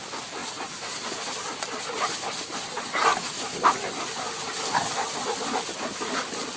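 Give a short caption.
Dogs panting as they run about close by.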